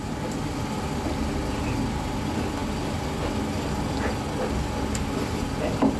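A spatula stirring thick cornflour halwa in ghee round a pan without pause: the paste squelches and the spatula scrapes the pan, over a steady low rumble. One sharp knock of the spatula on the pan about five and a half seconds in.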